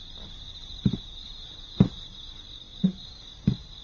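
Steady high-pitched cricket chirring as night ambience, with four dull footsteps on wooden floorboards, roughly a second apart.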